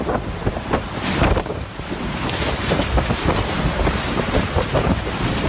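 Strong storm wind buffeting the microphone in uneven gusts.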